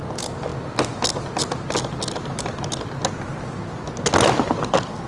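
Light plastic clicks and taps from a 2022 Toyota Corolla's front bumper cover and grille parts being handled, with a louder cluster of clacks about four seconds in.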